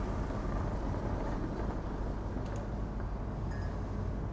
Berlin: Vermessungspunkt Friedel- / Pflügerstraße - Klangvermessung Kreuzkölln ::: 20.09.2013 ::: 13:16